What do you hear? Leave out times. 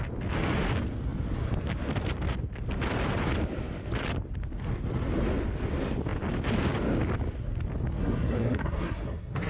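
Wind buffeting the microphone of a camera moving fast downhill, over the hiss of edges carving packed snow.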